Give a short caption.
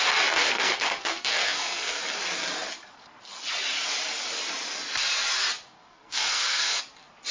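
A series of hissing bursts with no pitch and sharp starts and stops.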